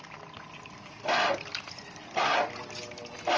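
An RC model boat's motor run in three short bursts about a second apart, its propeller churning the water in a plastic tub and splashing water.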